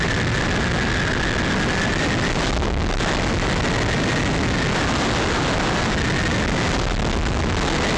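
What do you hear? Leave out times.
Loud wind rush buffeting the microphone of a bike ridden at highway speed, mixed with road noise. A faint, steady high whine runs underneath.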